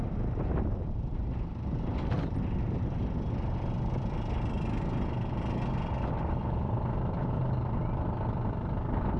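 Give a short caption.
Roller coaster train climbing the chain lift hill of Wildfire, an RMC wooden coaster, with wind on the microphone.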